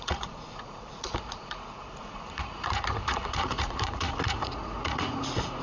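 Typing on a computer keyboard: a few scattered keystrokes, then a quick run of typing from about halfway through.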